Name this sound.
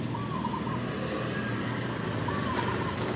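bird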